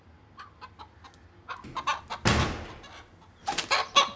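Pet rooster clucking: scattered short clucks that crowd into a quick run near the end, with one louder burst about two seconds in.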